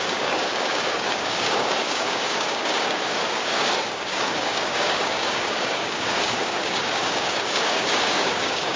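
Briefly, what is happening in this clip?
Heavy thunderstorm rain pouring steadily, a dense even hiss that never lets up.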